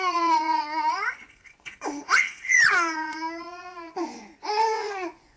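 An 11-month-old baby laughing while being tickled: four long, high-pitched squealing laughs, each bending up in pitch at its end, with short breaths between.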